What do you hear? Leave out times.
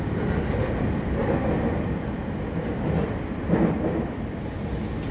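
Running noise heard inside a JR East E231 series 1000 electric commuter car in motion: a steady rumble of wheels on the rails.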